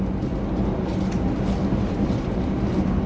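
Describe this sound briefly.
Passenger train in motion, a steady rumble with the clickety-clack of wheels over rail joints.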